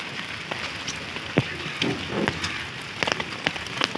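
Light rain falling steadily, with scattered sharp taps of single drops striking an umbrella, about half a dozen of them in the second half.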